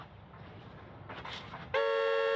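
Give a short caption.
Tulloch-built DRC40 diesel railcar approaching with its engine running.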